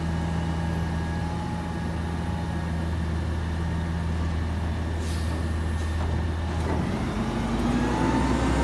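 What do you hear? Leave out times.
Diesel engine of a Peterbilt 320 Curotto-Can garbage truck idling steadily.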